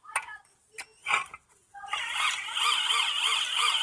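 A few light metal clicks, then about two seconds in a cordless drill starts driving a brake bracket bolt, its motor whine swinging up and down in pitch about three times a second as the load rises and falls with each turn.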